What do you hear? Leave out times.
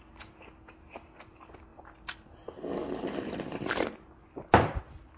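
Close-up eating sounds: wet chewing clicks.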